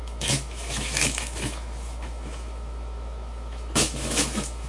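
Cardboard shipping box being worked open by hand, packing tape being cut and pulled off it, heard as several short scrapes and rustles, more of them near the end.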